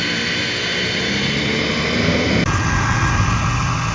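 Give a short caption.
Handheld hair dryer (National Turbo Dry) running steadily, a motor whine over rushing air.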